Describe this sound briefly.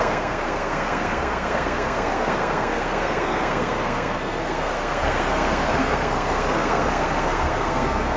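Small mountain stream rushing and splashing over rocks and gravel, a steady noise of running water.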